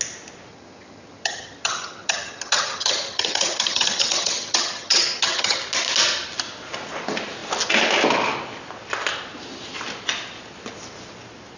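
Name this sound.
decal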